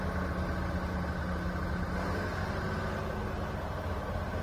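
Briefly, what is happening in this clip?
Volvo A40D articulated dump truck's six-cylinder diesel engine running steadily.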